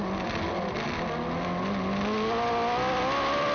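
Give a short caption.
Dwarf car's engine heard from inside the cockpit, revving up and falling back again and again through the corners of a dirt oval.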